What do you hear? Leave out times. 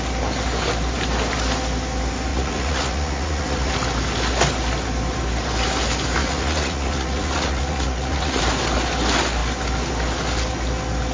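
Soil-mixing rig's diesel engine and hydraulics running steadily under load as its mixing tool works down into a slurry-filled trench: a deep constant drone with a steady hum above it and scattered short knocks.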